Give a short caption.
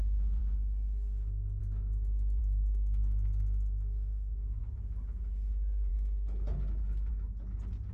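IFMA T150 traction lift: the doors click and clatter shut.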